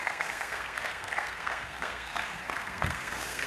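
A congregation applauding, a steady patter of clapping.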